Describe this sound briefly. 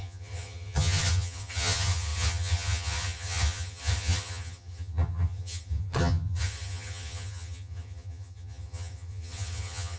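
Kitchen tap running in several separate spells, with clatter and a few sharp knocks of dishes or pans being handled between them.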